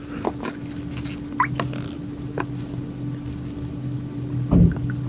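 Scattered drips and small splashes of water in a bowl as a hand handles a toy submarine, with a louder slosh about four and a half seconds in. A faint steady hum runs underneath.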